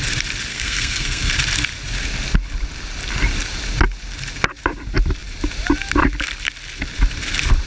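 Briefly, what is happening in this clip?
Steady rush of a waterfall's falling water.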